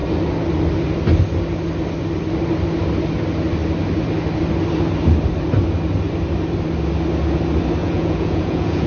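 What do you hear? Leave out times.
Inside a New York City subway shuttle car riding along the track.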